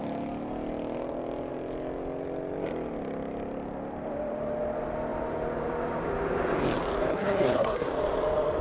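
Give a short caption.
Mercedes-Benz CLS 63 AMG biturbo V8 and Lamborghini Aventador V12 in a standing-start drag race. The engines are held at the line with small throttle blips.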